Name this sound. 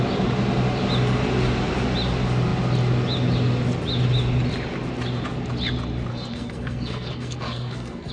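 bird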